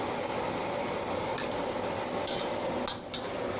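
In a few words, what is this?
kitchen clatter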